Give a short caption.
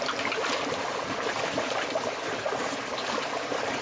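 Stream water running steadily over rocks, with occasional splashing as hands grope through the shallows.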